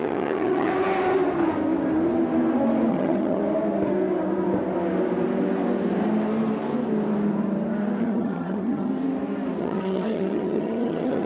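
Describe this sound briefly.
Several winged sprint cars' engines racing on a dirt oval, revving up and down through the turns lap after lap.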